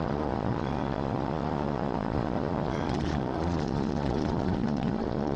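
Wind rushing over the camera's microphone as a road bike descends at about 30 mph, with a burst of sharp clicks and rattles about three seconds in and scattered ticks after.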